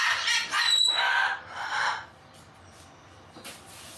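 A parrot vocalising in a run of about five short chattering calls over the first two seconds, one with a brief high whistled tone. After that there is a quiet room with a couple of faint clicks.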